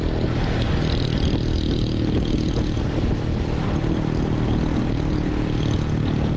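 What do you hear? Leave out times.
Motor scooter engine running at riding speed, its pitch rising and falling with the throttle, under a steady rush of wind and road noise on the microphone.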